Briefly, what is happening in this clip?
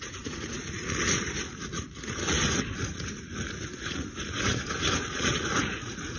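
Tissue paper crinkling and rustling as it is handled, a faint, uneven run of small crackles.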